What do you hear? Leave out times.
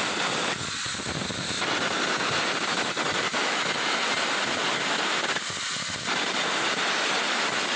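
Electric arc welding on a steel ship-hull plate: the arc's steady crackling hiss.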